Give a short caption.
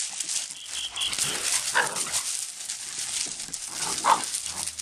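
Puppies play-fighting, giving short barks and yaps at irregular intervals throughout.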